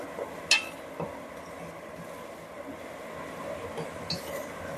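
Wooden spatula stirring chunks of potato and carrot in a metal pot, with a few sharp knocks and scrapes against the pot, the loudest about a second in, over a steady sizzle of the vegetables frying in oil.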